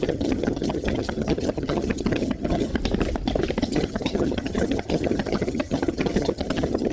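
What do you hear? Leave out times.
A crowd walking along a paved street: many footsteps overlapping irregularly, with the walkers' voices mixed in.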